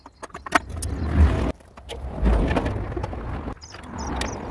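Several sharp metal clicks of a spanner working on the cement mixer's fittings in the first second, then footsteps crunching on loose gravel, with low thumps.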